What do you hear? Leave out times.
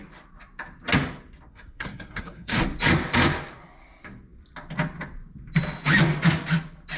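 Sheet-metal breaker panel cover being handled and fitted back onto the breaker box: a string of clanks, knocks and scrapes.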